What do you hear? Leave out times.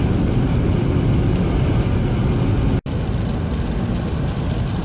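Steady in-cabin road noise of a car at motorway speed on wet asphalt: tyre hiss and engine hum.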